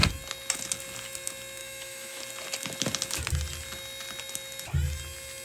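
Limestone cracking and crunching in a run of sharp cracks as a half-inch galvanized forged eye bolt, set without glue, is pulled under load and the rock breaks away around it. A steady hum runs underneath, with a few dull thumps later on.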